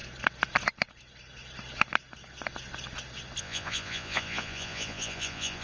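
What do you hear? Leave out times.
Gyrocopter engine running at a steady low idle as it taxis.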